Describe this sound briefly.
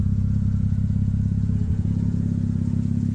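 Mazda RX-8's twin-rotor rotary engine idling steadily at about 1,000 rpm, warmed up, before the radiator fan has cut in.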